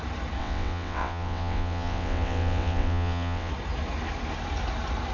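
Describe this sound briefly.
Steady low rumble of background noise with a faint hum, and no distinct event.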